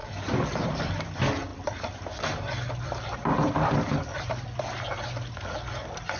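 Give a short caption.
Metal ladle stirring in an aluminium cooking pot, scraping and clinking against the metal.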